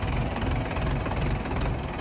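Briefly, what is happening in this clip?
Diesel engines of a Mahindra 575 DI tractor and a JCB 3DX backhoe loader running close by, with a steady knocking diesel beat.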